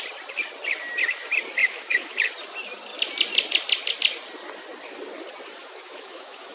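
Birds chirping in quick runs, near the start and again about three to four seconds in, over a steady, very high insect buzz that fades in and out in long stretches.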